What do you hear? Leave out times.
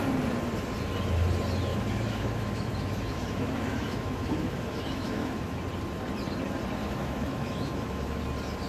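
Aquarium air pump and sponge filter running: a steady rumble and hiss with a faint constant whine.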